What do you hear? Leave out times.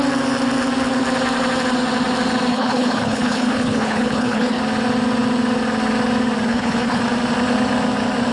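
A drone's electric motors and propellers whirring in flight.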